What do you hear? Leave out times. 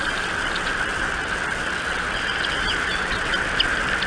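Birds chirping: scattered short, high chirps over a steady background hiss.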